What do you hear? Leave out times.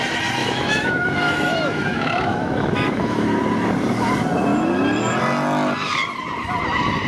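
Car engines revving and tyres squealing as cars skid, over dense steady traffic noise.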